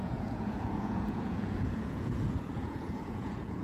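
City street traffic: cars driving past, a steady low rumble of engines and tyres.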